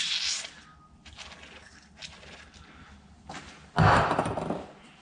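WD-40 aerosol can spraying in a short hiss, penetrating oil onto a seized brake caliper slide pin. Faint handling noises follow, then one loud thunk about four seconds in.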